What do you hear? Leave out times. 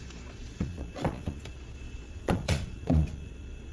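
Frying pans and a metal saucepan being set into a wire pan organizer rack on a cabinet shelf.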